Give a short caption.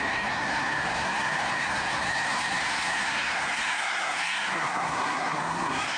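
Double-deck passenger train passing through a station at speed.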